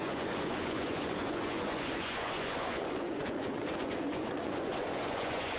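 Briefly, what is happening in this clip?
Honda 125 motorcycle engine running while riding, buried under heavy wind rush and buffeting on the microphone, loud and distorted.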